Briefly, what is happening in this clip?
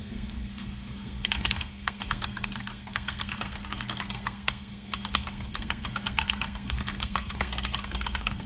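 Typing on a Keychron K3 low-profile mechanical keyboard: a fast, steady run of key clicks with brief pauses.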